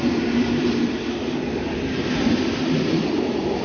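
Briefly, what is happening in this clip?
NMBS passenger coaches rolling slowly past close by: a steady wheel-on-rail rumble with intermittent wavering squealing tones.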